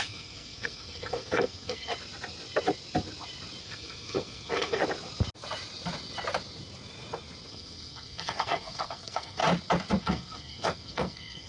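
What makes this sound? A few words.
knocks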